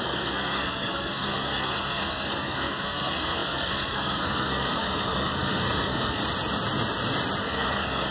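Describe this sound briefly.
High-pressure washer running, its water jet hissing as it blasts dirt off the finned condenser coils of an air-cooled chiller, over a steady machine hum.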